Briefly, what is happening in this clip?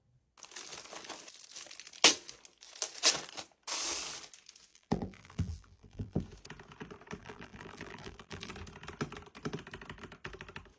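Packaging being handled.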